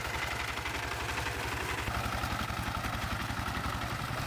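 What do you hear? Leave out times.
Hand tractor's single-cylinder diesel engine running steadily under load as it drives its cage wheels through a muddy rice paddy: a fast, even chugging throughout.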